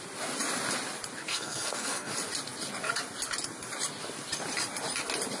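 Small sharp metallic clicks and light scraping of a snap ring being worked off a gear on a tractor transmission input shaft. The clicks come irregularly and grow busier in the second half.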